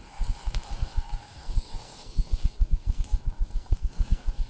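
Spatula stirring and pressing ground plant-based sausage in a small nonstick saucepan on a gas stove, making a quick, uneven run of dull knocks and scrapes over a faint sizzle of the meat frying.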